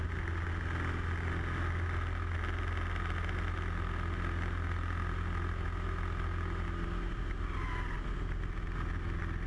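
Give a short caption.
Light aerobatic airplane's piston engine and propeller droning steadily from inside the cockpit during aerobatic flight.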